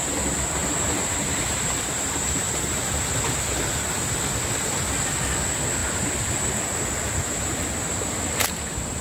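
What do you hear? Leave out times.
Creek water running and trickling, with a steady high-pitched insect drone throughout.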